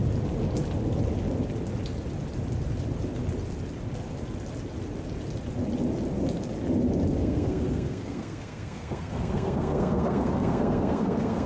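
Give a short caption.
Thunderstorm: steady rain with long, rolling thunder rumbles.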